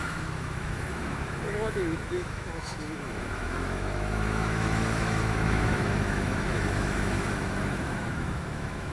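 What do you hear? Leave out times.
Small scooter engine running under the rider, its pitch rising and falling repeatedly as it speeds up and slows in traffic.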